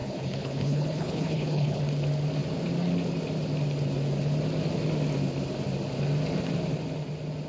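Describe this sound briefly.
Hydrous borax sizzling and hissing steadily in a pan over a fire as it is cooked to drive off its water.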